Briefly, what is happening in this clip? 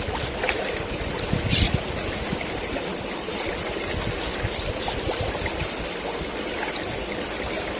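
Shallow rocky river flowing over and around stones: a steady, even rush and ripple of water.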